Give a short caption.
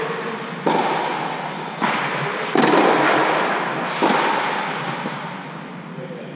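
Tennis ball struck back and forth by rackets in a rally.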